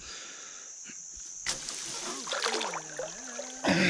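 Water sloshing against the boat as a limb line is handled by hand, ending in a loud splash as the hooked flathead catfish thrashes at the surface.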